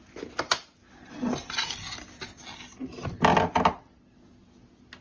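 Metal cutlery clinking and scraping against a cutting board and the iced cake, a few light clicks followed by a louder clatter about three and a half seconds in.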